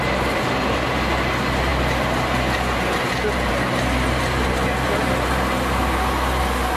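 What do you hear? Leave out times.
Downtown street traffic: vehicles running and passing over a steady low rumble, with a thin steady whine and background voices.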